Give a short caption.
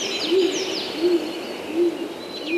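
Woodland birdsong.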